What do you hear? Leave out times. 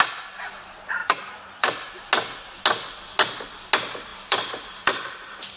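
Hammer driving nails into a wooden roof frame.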